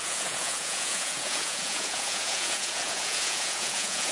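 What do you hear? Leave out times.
Water rushing and splashing steadily along a sailboat's hull as the bow cuts through the sea, with wind buffeting the microphone.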